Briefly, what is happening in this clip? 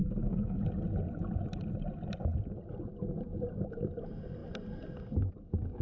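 Scuba diver breathing underwater through a regulator.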